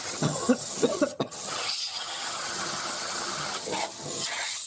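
Can of compressed air spraying in long blasts to blow dust out of a desktop PC case: a steady hiss that breaks off briefly about one and a half seconds in.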